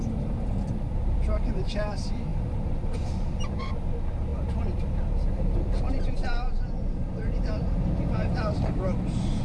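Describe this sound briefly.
Truck's diesel engine running steadily as a low rumble, heard from inside the cab.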